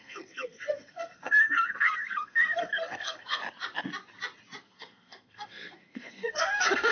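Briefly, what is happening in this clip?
People laughing.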